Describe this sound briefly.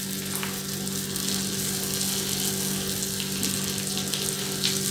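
Butter sizzling on a tawa griddle as pav buns toast in it, a steady crackling hiss.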